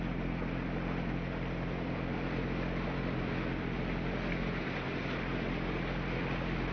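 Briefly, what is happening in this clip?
Motorboat engines running steadily at speed: a constant low drone with a rushing hiss over it.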